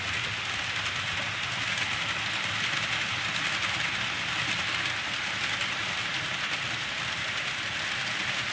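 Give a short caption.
KATO N-gauge 205 series model electric trains running on the layout track: a steady rushing noise of motors and wheels on the rails.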